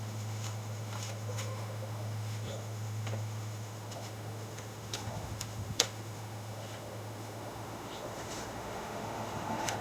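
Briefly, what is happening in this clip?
Wooden balance board, a 2x12 plank on a 1½-inch dowel, knocking on a concrete patio as a man steps onto it and rocks.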